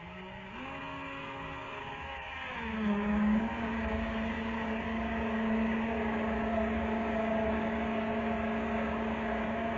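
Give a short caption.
Stick blender running in a pot of thick curry base, puréeing it smooth.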